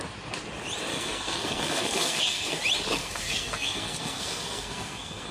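Electric motor of a Losi Lasernut RC car whining up in several short bursts of throttle over a steady rush of tyre and ground noise, with two sharper hits a little after one and a half and two and a half seconds in.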